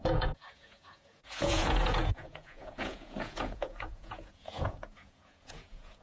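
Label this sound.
food preparation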